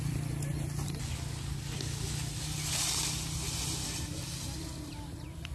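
Outdoor field ambience with a steady low hum, and a brief rustle of cut fodder stalks being handled about three seconds in.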